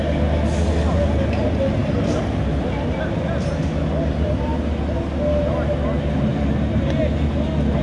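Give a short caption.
Outboard motors running on boats on a river: a steady low hum, with people talking in the background.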